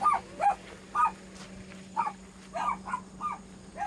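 Dogs barking repeatedly in short, separate barks, about two a second, with a faint steady low hum underneath.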